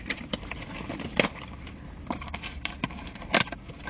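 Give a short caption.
A small cardboard blind box and its plastic wrapping being picked and pried open by hand: irregular crinkling, scraping and tearing.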